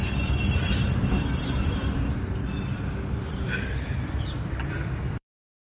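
Steady low rumble of outdoor background noise with a few faint bird chirps; the sound cuts off abruptly about five seconds in.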